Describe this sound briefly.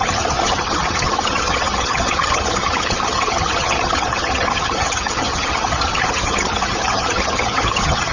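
Shallow stream of water trickling over a flat rock slab and spilling into a still pool: a faint, steady burble.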